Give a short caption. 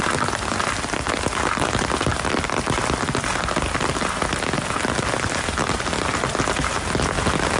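Rain falling steadily, with many individual drops ticking irregularly.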